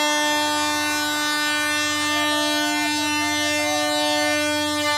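An electric locomotive's horn, the departure signal of the Cassiopeia sleeper train, sounds one long steady blast of about five seconds, then cuts off. Crowd voices are faint underneath.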